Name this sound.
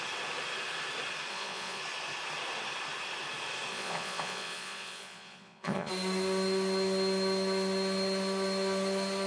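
heat gun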